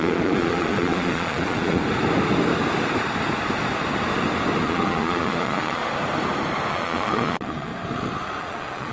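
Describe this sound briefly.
Kubota M6040SU tractor's diesel engine running steadily under load while it drags a rotary tiller through a flooded paddy, with mud and water churning.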